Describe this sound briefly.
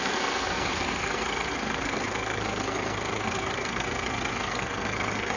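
Street traffic noise at a signalled junction, with a motor vehicle's engine idling.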